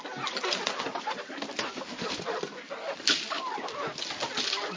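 A flock of hens clucking, many birds calling over one another, with a few short clicks.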